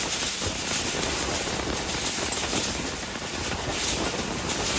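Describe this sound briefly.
Steady rush of wind and running noise of a passenger train moving at speed, heard from an open coach window with wind buffeting the microphone.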